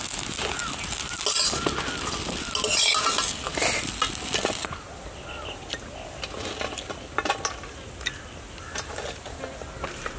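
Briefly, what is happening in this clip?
Small fish frying in hot oil in a wok, sizzling, with a metal spatula clanking against the pan a few times.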